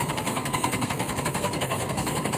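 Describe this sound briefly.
Southern 193 locomotive running steadily as it works out of the yard, a rapid, even pulsing with little change.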